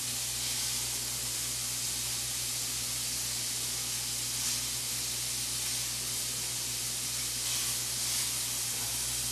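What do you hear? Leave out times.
Cubed bacon sizzling in a hot skillet, a steady frying hiss.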